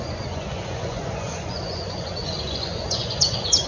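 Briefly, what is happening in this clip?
Wood warbler singing: runs of sharp, high ticking notes that speed up into a loud shivering trill, repeated several times. A steady low background noise runs underneath.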